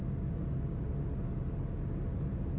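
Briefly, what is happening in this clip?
Steady cabin noise inside a Boeing 787-9 airliner: a constant low rumble of the engines with a faint steady hum, unchanging throughout.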